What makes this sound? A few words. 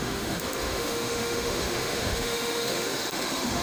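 microturbine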